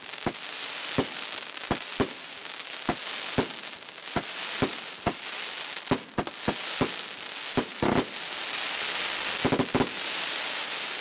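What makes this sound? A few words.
fireworks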